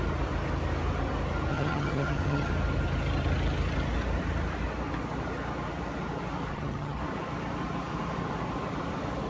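Snowblower engine running steadily at a distance, a low hum, a little quieter in the second half.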